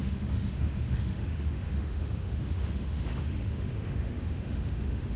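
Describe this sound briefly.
Freight train rolling past.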